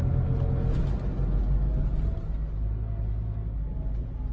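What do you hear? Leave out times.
Scania Interlink MD bus heard from inside the cabin.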